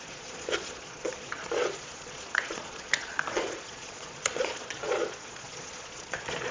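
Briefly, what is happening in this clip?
Black bean noodles and seafood sizzling in a hot pan while being tossed and stirred with chopsticks and a wooden utensil, a steady hiss under irregular clicks and scrapes of the utensils against the pan and food.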